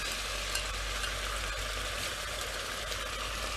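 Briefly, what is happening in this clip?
Marinated pork belly sizzling in hot oil with golden garlic and shallots in a stainless steel pot, pushed around with chopsticks.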